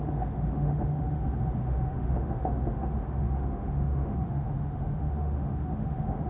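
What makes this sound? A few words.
hum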